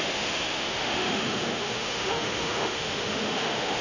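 Pressure washer jet spraying steadily onto a plastic boat seat, an even hiss of water blasting grime off the surface.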